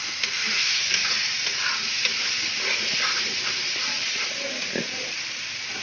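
Tomato-and-onion masala sizzling in an aluminium karahi while a metal spatula stirs it, with scattered light scrapes and taps of the spatula against the pan over a steady sizzle. The spices are being fried down until their raw smell is gone.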